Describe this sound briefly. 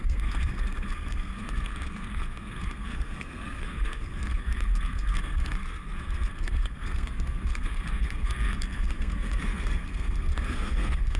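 A bike rolling over a rough dirt trail behind a pulling dog: steady tyre rumble and rattling, with wind on the microphone and an occasional sharp knock.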